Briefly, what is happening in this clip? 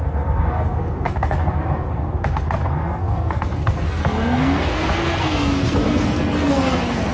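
Car engine rumbling at idle.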